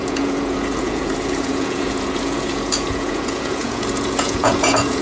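Spice paste sizzling in hot oil in a frying pan, with a steady low hum beneath. A sharp clink about three seconds in and a quick cluster of clinks around five seconds, from a spoon and small bowl knocking.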